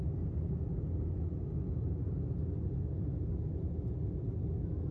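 Cabin noise of a jet airliner in flight, heard from inside the cabin: a steady low rumble of the engines and rushing air, even throughout.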